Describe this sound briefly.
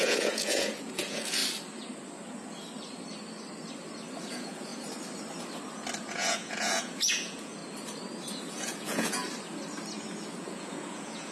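House crows on a balcony railing: wings flapping and short harsh bursts at intervals.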